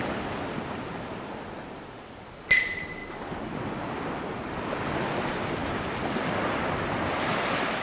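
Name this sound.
ambience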